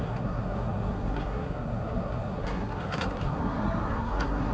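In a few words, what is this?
truck engine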